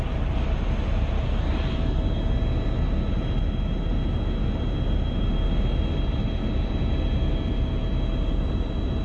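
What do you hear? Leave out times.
Helicopter's turbine engine and main rotor heard from inside the cabin in cruise.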